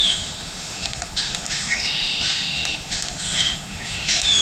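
Songbird singing: a clear whistle sliding downward, heard at the start and again near the end, with buzzy high trills between, amid faint scattered ticks.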